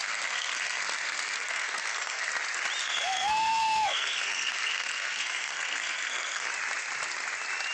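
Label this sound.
audience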